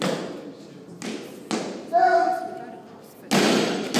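A voice shouts about two seconds in. About three and a half seconds in comes a loud crash: a loaded barbell with bumper plates dropped onto the lifting platform.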